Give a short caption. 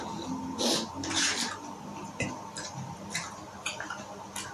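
Close-miked eating of ice cream: a plastic spoon clicking and scraping in a paper cup, with mouth sounds of eating between, as scattered soft clicks and a few louder smacks.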